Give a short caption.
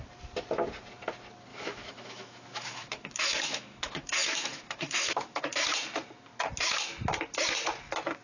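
Ryobi 18V cordless drill driving screws into plywood in short runs.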